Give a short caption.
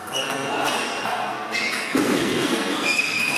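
Celluloid-type table tennis balls clicking off rubber paddles and the table top in quick rallies, the ticks echoing in a large hall, with people's voices in the background.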